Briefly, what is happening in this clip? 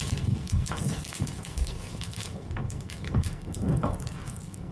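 Irregular soft crinkling, rustling and light taps of paper and a small glitter packet being handled on a tabletop, with glitter sprinkled and pressed onto the sheet.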